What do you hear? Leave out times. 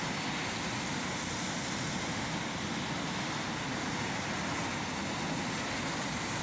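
Ocean surf breaking on a beach.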